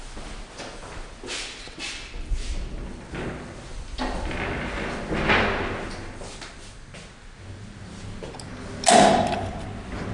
Elevator, Calea Victoriei 91
elevator, bucharest, exit to street